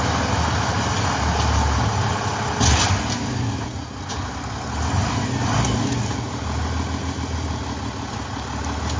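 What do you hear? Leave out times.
Farm tractor with a snow-clearing attachment running steadily while clearing snow.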